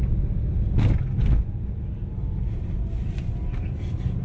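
Low, steady rumble of a car's engine and tyres heard inside the cabin while driving, with two sharp knocks about a second and one and a half seconds in.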